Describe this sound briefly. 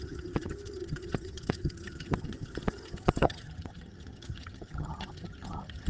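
Water sound from a reef dive, likely as heard underwater: scattered sharp clicks over a low wavering hum.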